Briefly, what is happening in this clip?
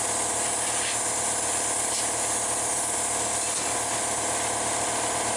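Handheld plasma cutter's torch hissing steadily as it cuts through 14-gauge sheet steel, over a steady hum.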